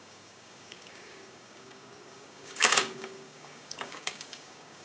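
Handling noise: a short clatter about three seconds in, then two light clicks about a second later, over a quiet background.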